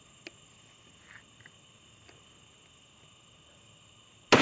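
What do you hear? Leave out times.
A .30-06 rifle firing.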